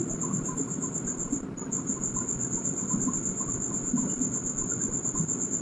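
A cricket trilling faintly: a steady, high-pitched pulsing trill with a brief break about two seconds in.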